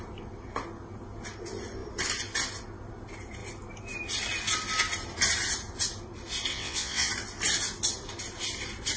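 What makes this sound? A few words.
paper cases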